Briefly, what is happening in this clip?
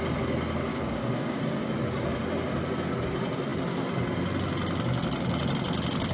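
Model Stirling hot-air engines running: a fast, even mechanical clatter of pistons, connecting rods and flywheel bearings.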